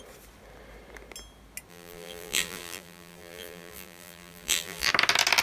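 Snips cutting through an ethernet cable just behind its RJ45 plug: a single click, then a quick run of crackling, crunching clicks as the blades bite through the jacket and copper wires, ending in a sharp snap near the end.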